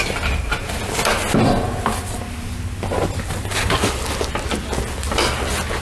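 Softbox support rods being fitted into the holes of the five-socket lamp head: a handful of light clicks and knocks as rod and head meet, with soft fabric handling between them.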